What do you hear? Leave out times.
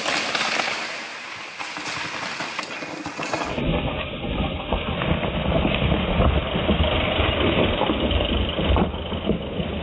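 Mountain bike descending a rocky trail, picked up by a camera on the bike or rider: tyres crunching over stones and loose rock, with dense rattling clicks from the chain and frame.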